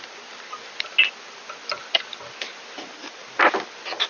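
A handful of faint, sharp clicks and taps from the fly-tying tools and hands working at the vise while the wool body is wrapped on, the loudest near the end.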